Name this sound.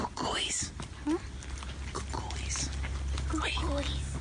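voices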